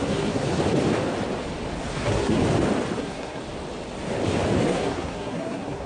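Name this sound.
ocean waves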